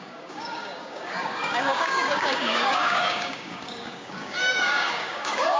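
Basketball being dribbled on a hardwood gym floor during play, with indistinct spectator chatter over it.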